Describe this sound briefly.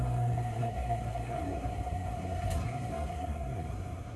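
Locomotive cab interior on the move: a steady rumble of wheels on rail.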